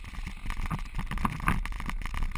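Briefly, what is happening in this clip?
Snow bike's tyres rolling over crusty lake ice, a steady rushing noise full of small clicks and rattles from the bike as it rides.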